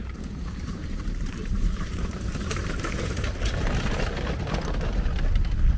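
Wind buffeting the microphone: an uneven low rumble that swells near the end.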